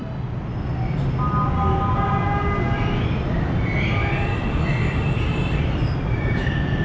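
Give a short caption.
Busy street traffic: a steady rumble of engines from cars, motorbikes and auto-rickshaws.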